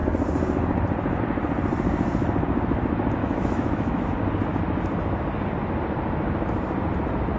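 A steady, loud rumbling noise that runs unbroken, with no clear beat or pitch change.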